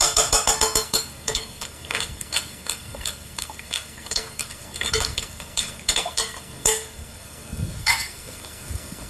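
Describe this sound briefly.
A utensil clinking and scraping against a bowl as food is stirred.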